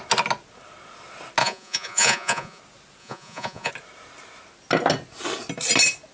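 Metal clinks and rattles of a spanner on a lathe's ER32 collet nut as the collet is tightened, coming in several short bursts, the loudest near the end.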